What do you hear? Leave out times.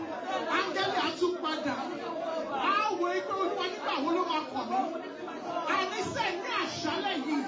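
A congregation praying aloud all at once: many overlapping voices with no single word standing out, going on steadily throughout.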